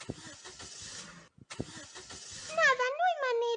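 Car engine cranking twice, each try lasting about a second and sputtering out without catching: an engine that won't start because the tank has run out of petrol.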